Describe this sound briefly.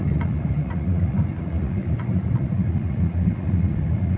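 Car driving along at road speed, heard from inside the cabin.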